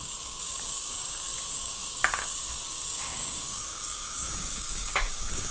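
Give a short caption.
Dental suction tip hissing steadily as it draws air from the mouth.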